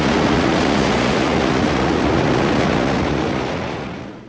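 Jet aircraft noise, a loud steady rush that fades out near the end.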